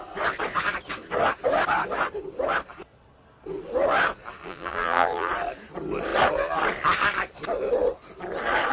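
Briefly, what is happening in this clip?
Two dogs fighting, vocalising in a rapid run of loud growls and snarls.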